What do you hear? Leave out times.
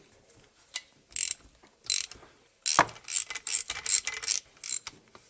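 Irregular metallic clicks and clinks as parts of a hydraulic excavator swing motor are handled and fitted by hand, in scattered clusters.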